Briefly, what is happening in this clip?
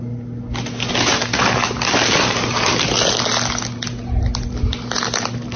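Crinkling of a sealed Walkers Monster Munch crisp packet being handled and waved about.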